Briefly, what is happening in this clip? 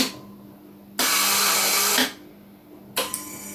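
Small electric motors of an automated model excavator whining as it slews and works its bucket. They start and stop in several stages with a click at each switch.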